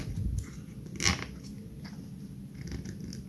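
Nylon cable tie being pulled tight through its head: a series of small ratchet clicks, the loudest about a second in, over low rumble from fingers handling the board.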